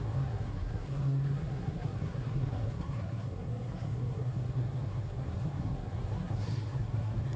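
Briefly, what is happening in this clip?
Steady low engine drone and road noise inside a moving vehicle's cab, with a few brief knocks from the ride.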